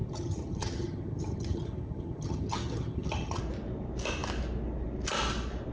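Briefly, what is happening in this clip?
Kitchen work sounds: a run of sharp knocks and clicks, a few light ones first.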